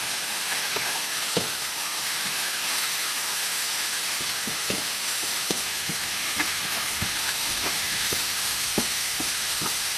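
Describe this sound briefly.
Bánh xèo filling of jicama and carrot stir-frying in hot oil in a pan: a steady sizzle, with the stirring utensil knocking against the pan now and then.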